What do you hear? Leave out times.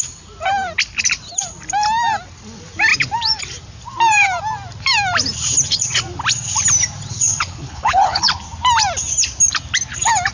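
A young long-tailed macaque screaming.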